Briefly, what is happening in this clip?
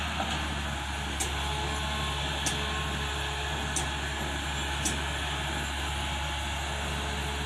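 Hitachi tracked excavator's diesel engine running steadily as the machine digs and swings.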